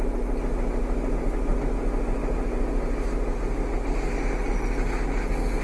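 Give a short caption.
Steady low hum inside a parked car's cabin.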